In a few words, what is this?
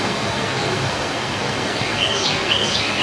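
songbird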